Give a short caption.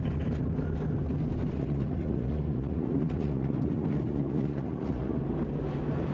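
Glider's takeoff roll on aerotow: a steady low rumble of the wheel running over the ground, with the tow plane's engine ahead.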